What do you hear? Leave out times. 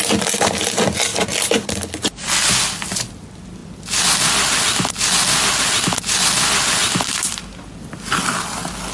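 Hands squeezing, pressing and pulling apart soft cloud and foam slime: sharp clicks and dense runs of small crackles and pops as trapped air bursts.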